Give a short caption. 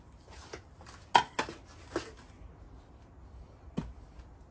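Irregular light taps and knocks as a cloth bag of talc is patted over a 3D-printed plastic pattern in a steel moulding flask, dusting it as a mould release.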